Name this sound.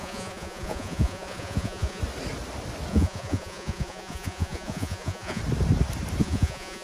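wind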